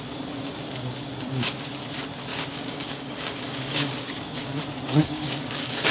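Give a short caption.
A swarm of honeybees buzzing in a steady hum around their exposed comb as it is bagged, with scattered crackling rustles from the plastic bag and leaves.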